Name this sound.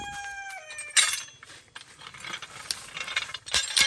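rooster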